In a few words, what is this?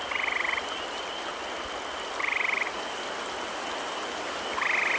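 frogs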